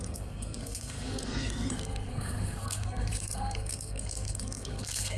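Clear plastic wrapper on a stick of modelling clay crinkling and crackling in many small sharp bursts as it is cut with scissors and pulled open by hand, over a low steady hum.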